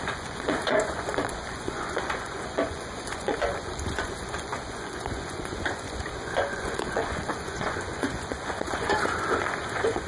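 Ice melting off pine branches, dripping and shedding in an irregular pattering of small ticks and taps, a few each second, with one louder tap about half a second in.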